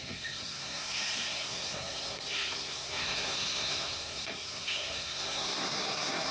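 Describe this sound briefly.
15-inch-gauge miniature steam locomotive: a few light metallic clanks.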